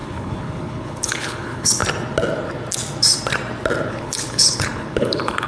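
Close-miked wet, sticky mouth sounds for an ASMR spider-web-pulling trigger: sharp clicks and smacks with short breathy hisses, coming about every half second after a quieter first second.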